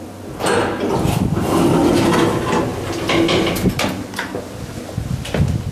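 KONE hydraulic elevator's sliding car doors opening with a motor hum, followed by several sharp door clicks and knocks.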